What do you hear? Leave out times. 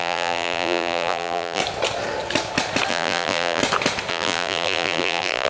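Footsteps and movement through dry leaf litter and twigs on a forest floor: irregular crackles and snaps.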